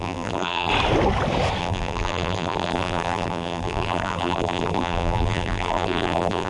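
Kayak paddle strokes splashing through the water, rising and falling with each stroke, with one louder, sudden splash about half a second in.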